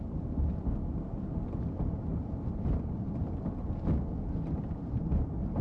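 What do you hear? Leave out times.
Steady low rumble of tyre and road noise from a car driving over rough, patched pavement, heard from inside the cabin, with a few short knocks.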